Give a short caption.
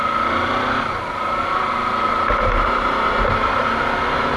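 Kawasaki Versys-X 300 parallel-twin motorcycle engine running steadily as the bike is ridden.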